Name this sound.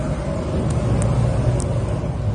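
rumble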